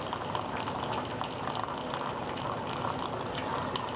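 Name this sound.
coffee brewer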